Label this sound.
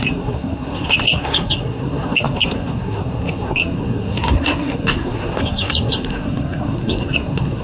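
chick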